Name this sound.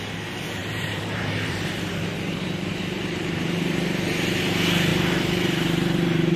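engine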